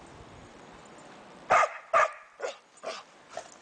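Norwegian elkhound barking: two loud barks about two seconds in, followed by several quieter, shorter ones, over a steady hiss.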